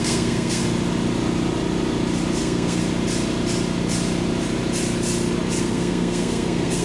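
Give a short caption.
An engine running steadily.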